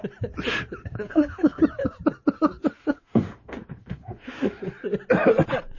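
Indistinct talk and laughter from men on an online voice call; no clear words come through.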